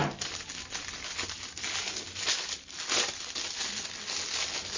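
Packaging crinkling and rustling as it is handled, a dense crackle that starts suddenly and goes on without a break for about five seconds.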